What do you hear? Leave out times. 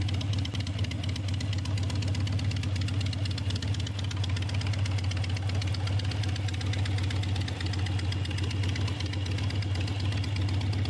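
A 2005 Harley-Davidson Sportster 883's air-cooled V-twin idling steadily through an aftermarket exhaust, with no revving.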